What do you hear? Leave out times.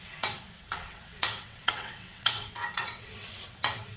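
Gulab jamun deep-frying in hot oil in a metal kadai: a steady low sizzle, with a steel spoon clinking against the pan as the balls are turned.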